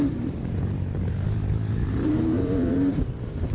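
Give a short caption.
Dirt bike engine running under load on an off-road course, the revs rising and falling repeatedly.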